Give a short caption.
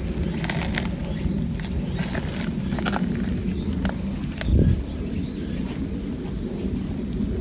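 A steady high-pitched insect chorus drones without a break.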